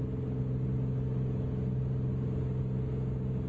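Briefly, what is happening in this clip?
Turbocharged Continental TSIO-550 six-cylinder engine and propeller of a Cessna 400 Corvallis running steadily at high power on the takeoff run, heard inside the cabin.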